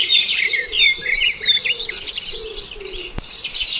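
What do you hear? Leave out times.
A dense chorus of small birds chirping and twittering without pause.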